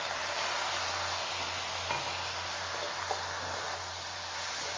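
Onions, tomatoes, bell pepper and green chillies sizzling in oil in a hot pan as yogurt and coriander are stirred in with a metal spatula: a steady frying hiss with a few light spatula scrapes.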